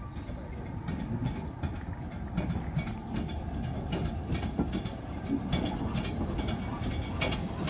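LMS 8F 2-8-0 steam locomotive moving slowly at walking pace: a low rumble with irregular clanks and clicks from its wheels and motion, growing louder as it draws near.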